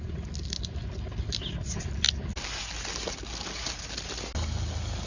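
A knife scraping and peeling the bark from a cassava root, with many sharp clicks. About two seconds in, this gives way to a steady crinkly rustle of plastic-gloved hands tossing shredded cassava.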